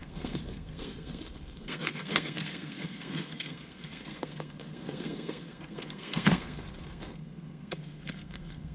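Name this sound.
branch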